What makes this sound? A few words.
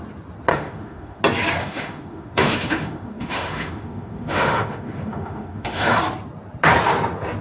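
spoon in pan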